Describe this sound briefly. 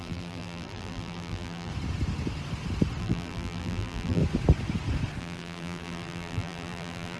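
The 6.6-litre V8 Duramax turbo-diesel of a 2006 GMC C4500 Kodiak idling steadily, with occasional short low bumps over it.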